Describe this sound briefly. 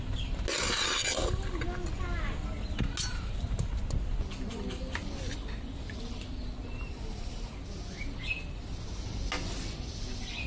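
Metal spoon scraping cooked rice out of a metal pot and knocking it onto steel plates.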